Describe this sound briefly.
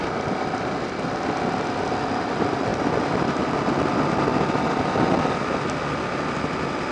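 Yamaha XV750's air-cooled V-twin engine running steadily under way, buried in heavy wind and road noise on a bike-mounted camera. Its pitch drifts gently up and down with the throttle.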